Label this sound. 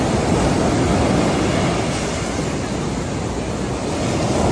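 ocean waves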